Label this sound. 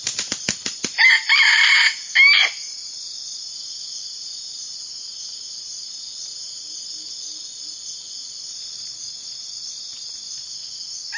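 rooster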